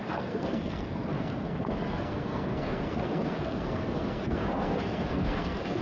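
Water splashing and washing around a Viking Reload sit-on-top kayak as it comes in through the surf, in irregular bursts with a louder splash about four and a half seconds in. Wind noise on the microphone sits underneath.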